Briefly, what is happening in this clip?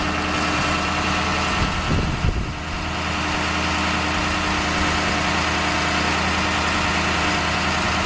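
2004 Ford F-550's 6.0L V8 diesel engine running steadily, driving the PTO hydraulics while the Altec boom is raised and extended.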